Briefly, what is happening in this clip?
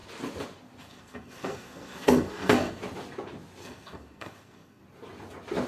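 Someone rummaging through household things.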